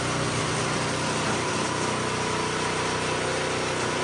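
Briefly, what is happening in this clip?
PowerSmart DB765124 snow thrower's 212 cc single-cylinder four-stroke engine running steadily.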